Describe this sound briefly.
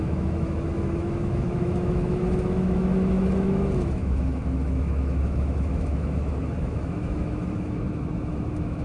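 A car driving in traffic: engine and road noise with a heavy low rumble.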